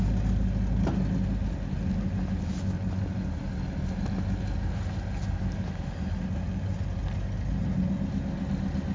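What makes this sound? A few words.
truck engine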